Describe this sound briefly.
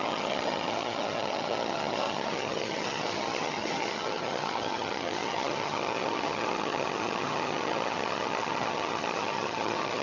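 Kitchen extractor hood fan running at full speed: a steady, loud rushing noise.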